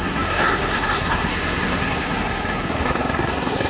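Steady low rumble of motor vehicles running on a street.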